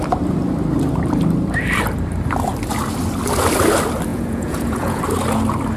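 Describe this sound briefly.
Shallow river water sloshing and splashing as someone wades through it, in uneven bursts.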